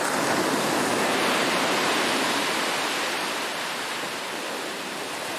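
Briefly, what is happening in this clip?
Ocean surf.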